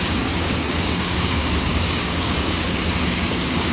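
Steady rushing hiss of water spraying and falling from a water-park play tower into the pool, with an uneven low rumble beneath it.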